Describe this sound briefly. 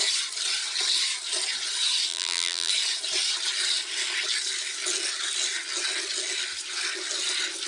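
Cow being milked by hand: streams of milk squirting into an aluminium pail already part-full of milk, making a steady hissing splash.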